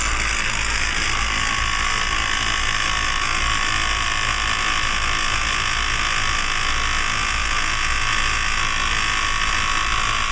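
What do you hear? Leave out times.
Small electric fan running steadily, its motor buzzing.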